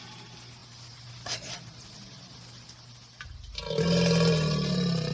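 An alligator's deep, rumbling bellow. It starts quietly, then swells loud about three and a half seconds in and carries on through the end.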